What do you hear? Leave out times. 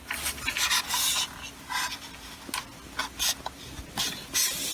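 Hard plastic trim parts rubbing and scraping against each other as a USB charger socket and its plastic holder are handled and lined up. It comes in irregular short bursts of scratchy rubbing, with a few small clicks.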